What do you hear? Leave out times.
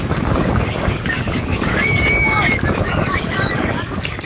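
Crowd and crew voices talking and calling outdoors, over a rough low rumble of wind buffeting the microphone.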